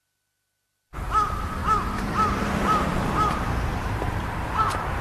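Sound fades out to about a second of dead silence, then crows caw: a run of about five calls, two a second, and two more near the end over a low background hum.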